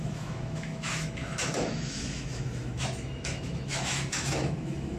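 A few short knocks and rustles, some with a brief falling creak, over a steady low hum, and a single sharp click near the end.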